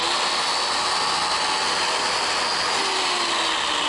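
Angle grinder running steadily at full speed, pressed against a log wall to strip off the bark. Its high whine sags a little in pitch later on as it bites into the wood.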